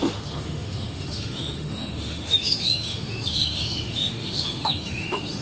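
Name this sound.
bird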